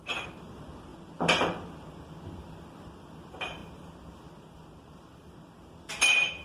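Ceramic subway tiles clinking against one another as they are handled: four short ringing clinks, the loudest about one and a half seconds in and a quick double clink near the end.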